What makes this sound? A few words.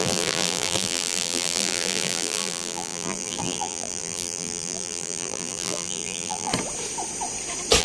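rustling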